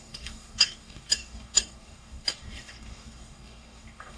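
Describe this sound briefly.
Chopped onions hitting a hot skillet greased with vegetable oil spray and sizzling.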